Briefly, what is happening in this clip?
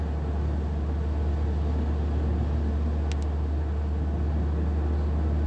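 Steady road noise inside a moving car on a wet highway.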